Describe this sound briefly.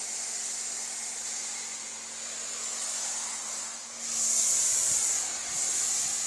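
A steady hiss.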